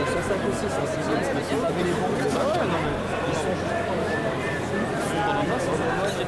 Rue Gambetta, Saint-Étienne, France - St-Etienne (42000)
St-Etienne (42000)
Manifestation des "Gilets Jaunes"
quelques slogans